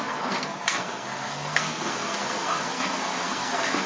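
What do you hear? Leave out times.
Metal ladle scraping and clinking against a steel frying pan of thick gravy.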